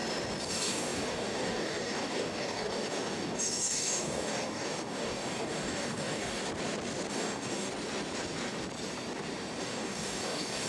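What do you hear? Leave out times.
Covered hopper cars of a grain train rolling past on a curve: a continuous rumble of steel wheels on rail.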